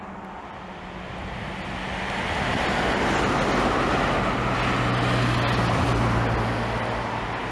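A road vehicle passing close by: a steady noise of engine and tyres that swells over a few seconds with a low engine hum, then fades away.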